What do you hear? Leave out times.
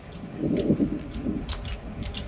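Wind buffeting an open-air microphone.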